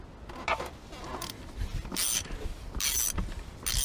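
Ratchet wrench with a 27 mm socket undoing an oil filter housing cap: two sharp clicks in the first second, then a short burst of ratcheting about once a second as the handle is swung back between turns.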